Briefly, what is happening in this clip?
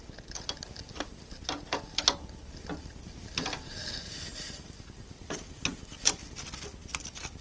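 Irregular light metallic clicks and taps of a combination wrench working the stud nut on an Atlas lathe's change-gear train, with hand handling of the gears, while the gear mesh is set with a paper shim for backlash.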